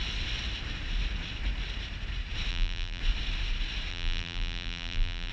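Strong wind buffeting the microphone in uneven gusts over the steady wash of breaking surf.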